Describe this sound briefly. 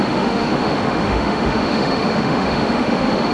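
Steady rushing background noise with no break, with a faint high-pitched whine held steady through it.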